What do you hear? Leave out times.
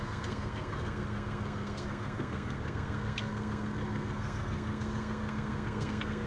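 Renault farm tractor's diesel engine running steadily, heard from inside its cab, with a few light clicks and rattles now and then.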